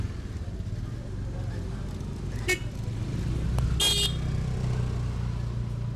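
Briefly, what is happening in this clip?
Busy street ambience.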